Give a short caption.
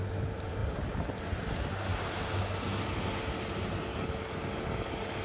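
Skid steer loader's engine running steadily as the machine drives the course, with a few knocks and wind on the microphone.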